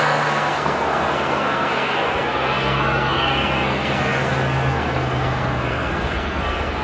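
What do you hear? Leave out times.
Rolls-Royce Trent 7000 jet engines of an Airbus A330neo on final approach with landing gear down.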